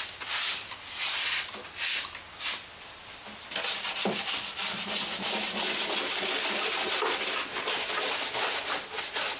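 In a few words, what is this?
scrub brush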